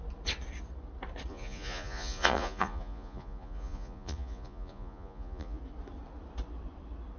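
A picture book's page being turned by hand: a faint paper rustle and swish about two and a half seconds in, with scattered light clicks of handling before and after.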